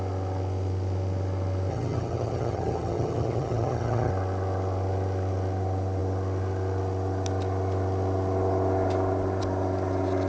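A Cessna light plane flying over, its engine and propeller making a steady drone that swells a little about two-thirds of the way through.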